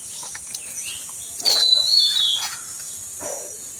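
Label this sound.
bird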